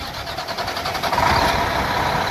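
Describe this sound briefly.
2007 International 7600 bulk feed truck's diesel engine being started.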